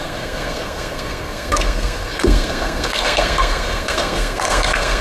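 Badminton hall ambience between rallies: a low hush, then from about two seconds in a handful of scattered sharp clicks and knocks.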